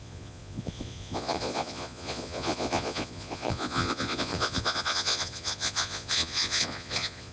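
A small knife cutting into a fresh green bell pepper: a run of quiet, crisp cuts and scrapes that starts about a second in.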